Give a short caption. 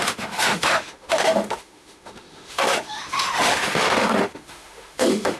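Bamboo poles knocking and clattering against each other and the ground as they are handled and laid out. Chickens cluck, and a rooster crows now and then.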